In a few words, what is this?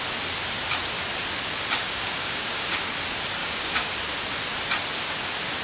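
clock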